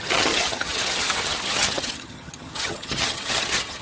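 Footsteps on grass: irregular soft rustling steps.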